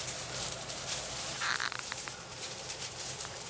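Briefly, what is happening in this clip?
Weimaraner puppies scampering and wrestling over dry leaves and wood mulch: a steady crackle and rustle of leaves under their paws.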